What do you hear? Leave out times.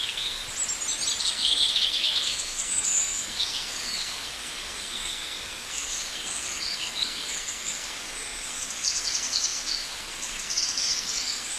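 Small birds chirping and singing, with many short high calls and trills overlapping without pause.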